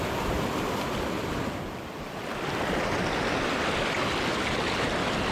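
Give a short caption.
Sea surf breaking and washing over rocks at the waterline.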